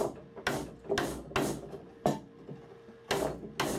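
A mortise chisel is driven into a wooden stool seat by repeated blows on its handle, chopping an angled mortise for a splayed leg. There are about eight sharp knocks at an uneven pace, with a pause of about a second midway.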